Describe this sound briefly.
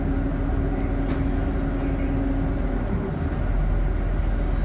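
Scania K94UB bus's nine-litre five-cylinder diesel engine and drivetrain running, heard inside the passenger cabin from the rear.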